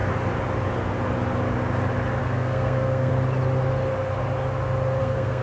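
Airbus A320 jet engines on final approach, a steady drone with a steady low hum and a higher steady tone running through it.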